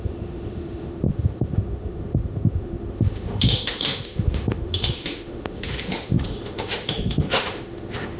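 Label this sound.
dog claws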